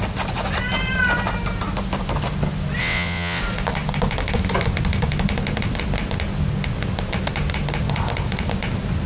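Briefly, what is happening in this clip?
Kittens playing: a rapid run of small clicks and scratches, such as claws on cardboard and floor.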